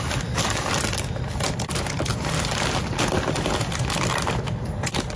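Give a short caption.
Packaging crinkling and tearing as a parcel is unboxed by hand, with a few sharp clicks and knocks.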